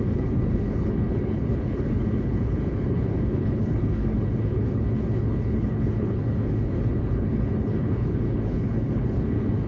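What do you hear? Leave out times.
Steady cabin noise inside a CRJ-900 regional jet in flight. A constant rush of airflow and engine sound from its rear-mounted General Electric CF34 turbofans, with faint steady high tones riding on top.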